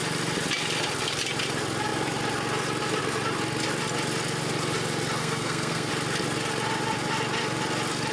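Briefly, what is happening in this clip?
Gravely Pro 12 walk-behind tractor running steadily under load, its engine driving a rotary brush-mower deck that cuts through brush and vines.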